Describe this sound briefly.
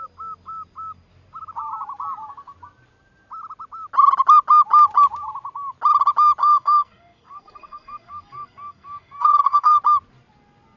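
Zebra dove (local perkutut) singing: repeated phrases of quick, evenly spaced cooing notes, some phrases soft and several much louder.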